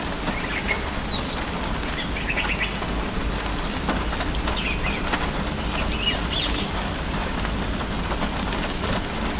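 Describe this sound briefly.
Rain pattering on a car's windshield and body, heard from inside the car as a steady hiss with many small ticks of single drops. Birds chirp briefly now and then outside through it.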